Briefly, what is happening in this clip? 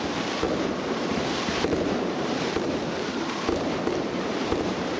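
Aerial fireworks bursting overhead in a continuous barrage, with bangs and dense crackling following one another without a pause.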